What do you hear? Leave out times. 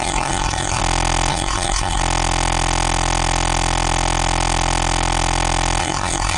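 A steady, unchanging drone of many held tones.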